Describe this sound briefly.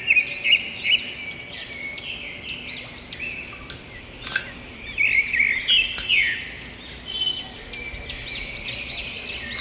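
Ambient creature sounds.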